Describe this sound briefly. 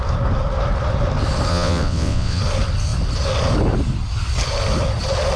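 Wind buffeting the camera microphone, together with the rolling noise of a BMX bike's tyres on the track during a fast run. The sound is steady and loud.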